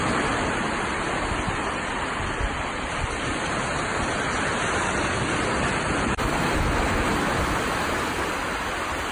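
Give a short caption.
Gentle surf washing up on a sandy beach.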